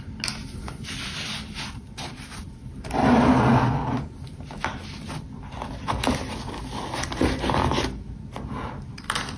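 Hands handling a watch and its cushion pillow as they are packed into a cardboard presentation box: rubbing and scraping, loudest about three seconds in, and scattered light taps. A dull knock near the end as the box lid goes on.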